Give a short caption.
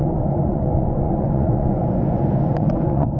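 Steady rush of wind and road noise on a moving cyclist's camera microphone, heavy and low.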